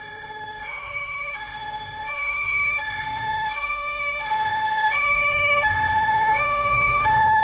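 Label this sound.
siren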